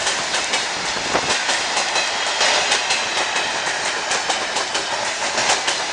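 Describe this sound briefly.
Empty open steel freight wagons rolling past close by, their wheels clattering over the rail joints with a steady run of sharp metallic clicks and knocks.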